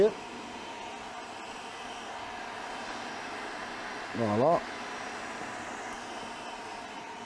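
Electric food processor running steadily, blending chickpeas and tahini into hummus.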